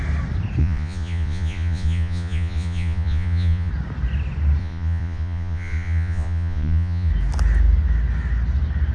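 Birds calling in the open: a quick run of about eight falling whistled notes between one and three seconds in, with harsher cawing calls near the start and again in the second half. A steady low rumble runs beneath.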